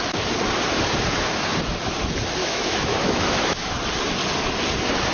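Small Black Sea waves breaking and washing up over a sandy shore in a steady rush of surf, with wind buffeting the microphone.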